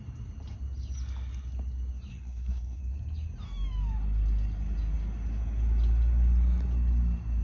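A kitten gives a short, falling meow about three seconds in, over a steady low rumble.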